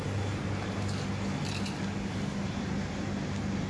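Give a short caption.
A steady low machine hum, like a motor or engine running.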